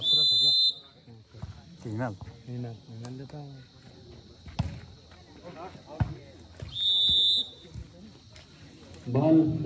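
Referee's whistle blown twice in short, high blasts, about half a second in and again about seven seconds in. Between the blasts come two sharp volleyball hits over spectators' chatter.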